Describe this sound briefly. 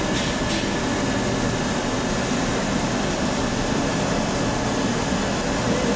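Steady whooshing noise of workshop machinery running.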